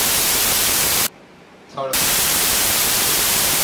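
Loud static hiss across the whole sound range, breaking off abruptly for under a second in the middle, where a faint voice comes through, then cutting back in.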